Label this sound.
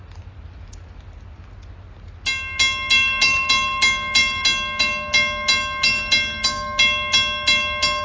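crossing bell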